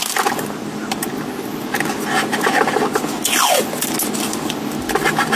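Masking tape being pulled off the roll in crackling rips, torn off and pressed onto the back of a car centre console, with one longer rip that falls in pitch nearly three and a half seconds in.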